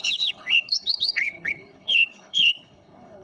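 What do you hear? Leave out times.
Oriental magpie-robin (kacer) singing. It opens with a rapid run of repeated high whistled notes.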